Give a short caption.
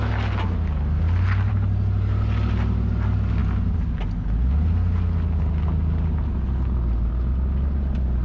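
1996 Land Rover Discovery 1's V8 engine running through its Magnaflow exhaust at low, working revs as the truck crawls a trail obstacle.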